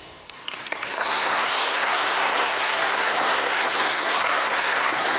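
Audience applause: a few scattered claps about half a second in, then steady clapping.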